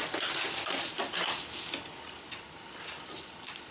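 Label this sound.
sewing machine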